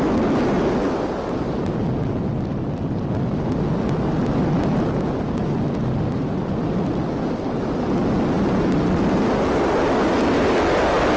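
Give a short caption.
Loud wind noise on the onboard camera microphone of an RC plane in flight: a steady rush that swells and eases.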